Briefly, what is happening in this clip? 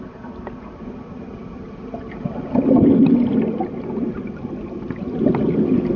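Water slapping and lapping against a boat's hull at the surface.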